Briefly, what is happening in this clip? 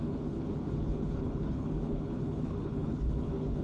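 Boeing 737-500's CFM56 jet engines running at taxi power, heard inside the cabin: a steady hum over a low rumble as the airliner taxis.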